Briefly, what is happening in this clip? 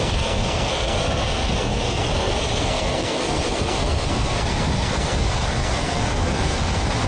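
Loud, steady rush of a mountain headwater stream flowing over rocks close to the microphone.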